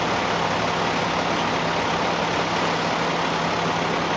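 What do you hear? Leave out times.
Steady hum of an idling vehicle engine: an unchanging low drone over a constant rumble, with no other events.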